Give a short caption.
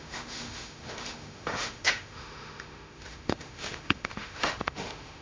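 Handling noise.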